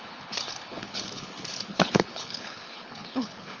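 A dog panting, tired from running hard at fetch, over a few footstep knocks on wooden deck stairs. Two sharp knocks about halfway through are the loudest sounds.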